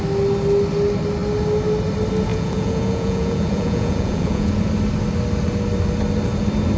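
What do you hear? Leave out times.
Airbus A320 jet engines heard from inside the cabin over the wing. They run at low power with a slowly rising whine.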